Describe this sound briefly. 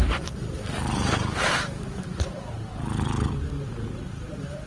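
A long-haired ginger cat purring steadily.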